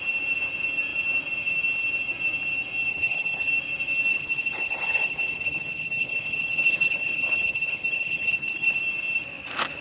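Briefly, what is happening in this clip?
Steady, high-pitched drone of insects in the forest.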